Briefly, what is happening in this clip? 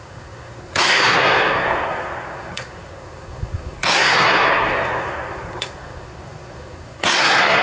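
Trailblazer Pivot 9mm carbine firing 115-grain FMJ.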